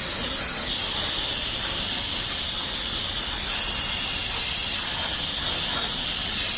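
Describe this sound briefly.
Handheld electric paint spray gun running and spraying wood finish.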